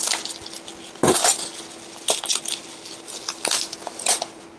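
Small plastic action-figure parts and plastic packaging being handled: about six sharp clicks, clinks and crinkles spread over a few seconds, the loudest a little over a second in.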